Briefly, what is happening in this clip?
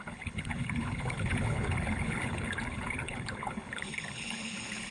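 Underwater, a scuba diver's regulator venting exhaled bubbles.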